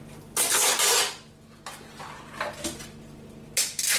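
100-grit sandpaper scraping in short strokes: one longer stroke about half a second in, a few faint ones, then two quick strokes near the end.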